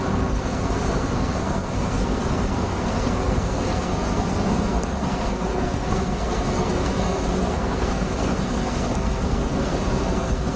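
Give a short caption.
Opel Blazer SUV cruising at about 100 km/h, heard from inside the cabin: a steady engine drone mixed with tyre and wind noise.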